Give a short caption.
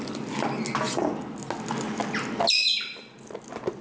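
African grey parrot pecking at rusks in a metal tray: scattered sharp clicks and taps of beak and crumbs.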